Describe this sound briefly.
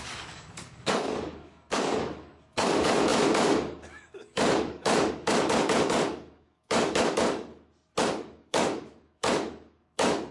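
FN pistol fired in a string of about fifteen shots in an indoor shooting range, each crack ringing off the walls.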